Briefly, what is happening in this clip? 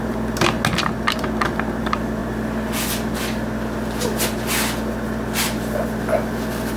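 Handling noise as a rooster is lifted off a person's shoulder.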